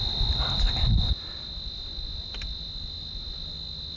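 Steady high-pitched trill of night insects such as crickets, with a couple of low bumps about a second in. Just after that the sound drops to a fainter, steady insect trill.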